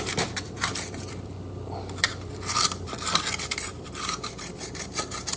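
A small metal pick scraping and scratching packed grit and grime out of a DR Field & Brush Mower's gearbox housing, in short irregular strokes. The housing is caked full of the dirt that wore out its sprockets.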